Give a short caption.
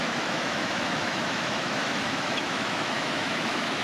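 Water pouring over a row of low travertine cascades into a fast stream, swollen by heavy rain: a loud, steady rush of white water.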